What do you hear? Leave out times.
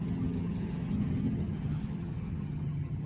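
A road vehicle's engine passing close by.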